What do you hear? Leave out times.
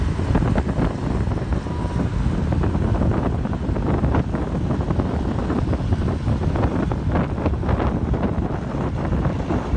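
Wind buffeting the microphone of a phone carried on a moving scooter or motorcycle, a loud, steady low rumble over the noise of the road and passing traffic.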